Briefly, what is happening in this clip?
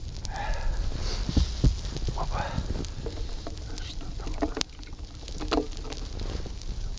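Log fire crackling, with many small irregular snaps and pops over a soft hiss.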